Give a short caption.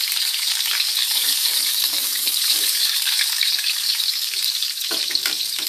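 Sliced shallots sizzling in hot oil in a pan.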